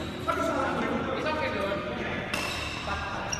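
Badminton rally sounds: sharp hits of racket on shuttlecock and shoes squeaking on the court floor, with voices in the background.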